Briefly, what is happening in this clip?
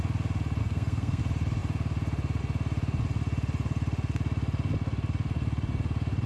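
Motorcycle running steadily at riding speed: a constant engine drone and rumble that holds even throughout.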